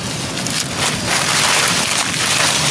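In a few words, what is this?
dry leaves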